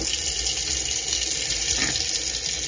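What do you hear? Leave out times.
Water running hard from a caravan kitchen mixer tap into a stainless steel sink, its aerator filter freshly cleaned to cure poor flow.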